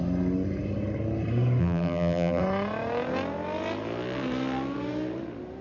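A modified Nissan GT-R and a cruiser motorcycle accelerating away hard. Their engines rise in pitch again and again through several gear changes and grow fainter as they pull off down the road.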